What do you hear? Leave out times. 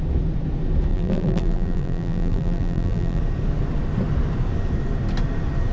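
Inside a bus cabin: the bus's engine running with steady road rumble from the tyres on a rough road, and a few sharp clicks and rattles now and then.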